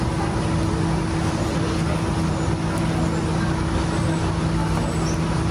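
A loud, steady machine drone: an even rush with a low, constant motor hum that does not change.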